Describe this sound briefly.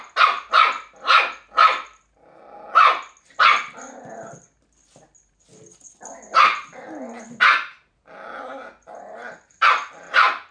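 Cairn terrier puppy barking in short, sharp barks that come in runs of two to five, with low growling between the runs.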